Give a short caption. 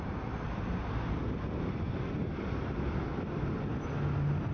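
Steady, loud low rumble of heavy vehicle noise.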